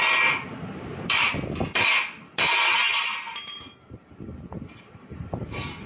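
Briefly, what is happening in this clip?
Irregular metal clanks and knocks as steel pieces for a screw-conveyor flight are handled and struck, over a steady background noise.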